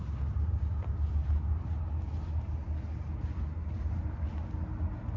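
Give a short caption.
Losi Super Rock Rey 2.0 RC truck's brushless electric motor whining faintly and steadily as the truck is driven slowly back across grass, under a steady low rumble.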